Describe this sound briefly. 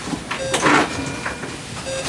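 A manual blood pressure cuff being taken: rustling and short puffs of air as the cuff works.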